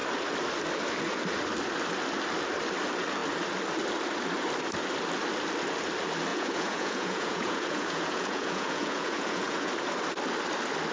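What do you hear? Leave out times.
Mountain stream water running over rocks: a steady, even rush, with a few sharp clicks now and then.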